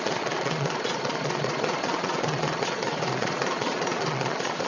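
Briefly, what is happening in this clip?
An old stationary engine running slowly.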